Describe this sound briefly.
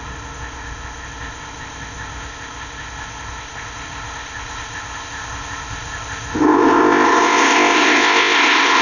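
Great Smoky Mountains Railroad No. 1702, a USATC S160 2-8-0 steam locomotive, blowing its chime steam whistle as it approaches.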